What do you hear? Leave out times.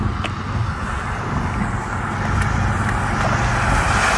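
Cars passing on a wet, slushy road, their tyres hissing on the wet pavement as each swells and fades.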